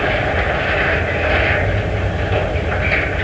Utena, Lithuania, metalic water tower
abandoned metalic watertower from soviet era. contact microphones placed on its body
Utenos rajono savivaldybė, Utenos apskritis, Lietuva, 18 September 2019